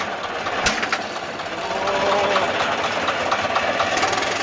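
Caterpillar crawler tractor's diesel engine running with a fast, steady clatter, with two sharp clanks in the first second.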